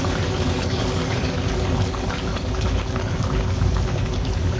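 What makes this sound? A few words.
curry boiling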